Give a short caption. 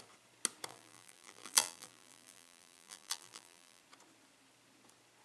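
Lock pick and tension wrench working the pins of an EVVA euro cylinder: scattered, irregular, sharp metallic clicks.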